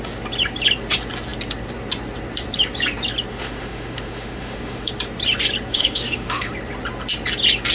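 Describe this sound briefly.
Budgerigars chirping and squawking.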